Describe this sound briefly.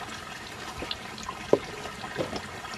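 Banana slices frying in hot oil in a wok.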